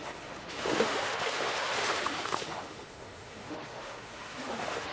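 Ocean waves washing onto a beach: a surge that swells about a second in and ebbs, then builds again near the end.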